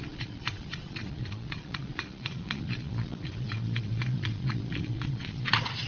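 Fishing retrieve of a wooden two-piece wake bait on a baitcasting reel: a regular light clicking, about five clicks a second, over a low steady hum as the bait is reeled slowly and rocks back and forth. Just before the end, a louder rush of splashing water comes in as the retrieve speeds up.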